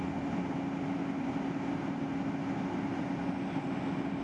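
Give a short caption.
A large vehicle engine running steadily with a loud drone.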